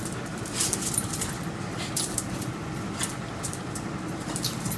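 Small dogs' claws clicking and skittering irregularly on a tile floor as they dart and spin about.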